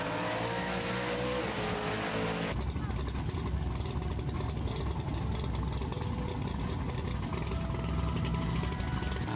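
Drag race car engines running at the start line as the cars stage. About three seconds in the sound changes abruptly to a deeper, heavier engine sound, with voices in the background.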